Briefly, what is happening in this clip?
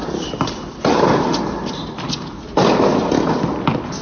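Tennis rally on an indoor hard court.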